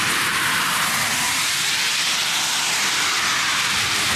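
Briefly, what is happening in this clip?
A car passing on a wet road, its tyres hissing on the wet surface, the hiss swelling and fading as it goes by.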